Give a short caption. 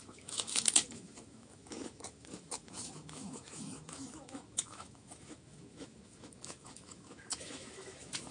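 Close-up eating sounds of a man chewing chicken curry and rice: wet chewing and small crunches throughout.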